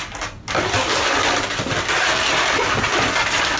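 Inflated latex modelling balloon being gripped, bent and twisted by hand: a scratchy rubbing of latex against skin, starting about half a second in after a brief lull.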